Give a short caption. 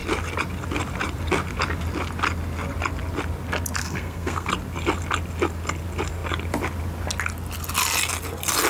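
Close-miked crunching and chewing of crispy fried chicken coating.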